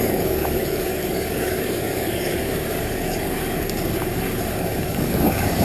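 Muffled rushing noise of riding a mountain bike over a dirt track: wind on a handlebar-mounted action camera and the tyres rolling on loose ground, turning louder and gustier near the end.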